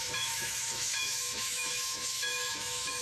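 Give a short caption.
Essex Terminal Railway No. 9, an 0-6-0 steam locomotive, blows its steam whistle.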